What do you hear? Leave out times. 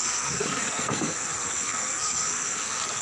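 Low water and boat sounds from a wooden longboat on a river, with a few small knocks.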